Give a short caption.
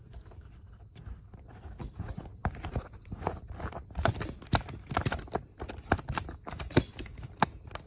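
Handling noise close to the microphone.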